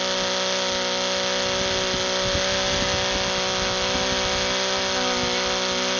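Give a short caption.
Pip model radial engine, a three-cylinder glow-plug engine, running steadily at high speed, about 8600 rpm, on new glow plugs, with an even pitch that does not change.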